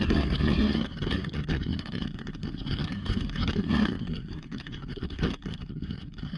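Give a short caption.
Bicycle rolling fast on a gravel road: wind buffets the handlebar-mounted camera's microphone over the rumble of tyres on gravel. A few sharp knocks come as the bike goes over bumps.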